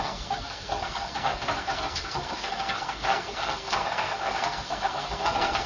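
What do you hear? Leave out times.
Heavy rain in a thunderstorm.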